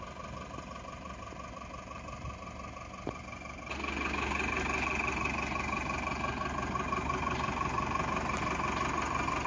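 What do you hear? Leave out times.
Diesel engines of a backhoe loader and a tipper truck idling and running, the sound changing abruptly several times.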